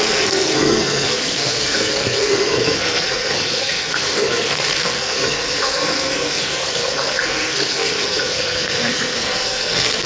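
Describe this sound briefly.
Water running steadily from a tap into a bathroom washbasin.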